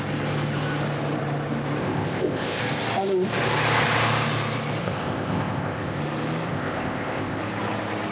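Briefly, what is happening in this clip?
Two tractor diesel engines, a New Holland 3630 and a smaller blue tractor, running hard and steady under full load as they pull against each other on a chain.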